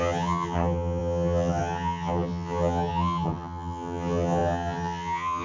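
Racing quadcopter's iFlight XING 2207 2450 kV brushless motors and propellers whining, the pitch swelling and falling with the throttle four times. The last swell is a long, slow climb that cuts off just before the end, all over a steady low rumble.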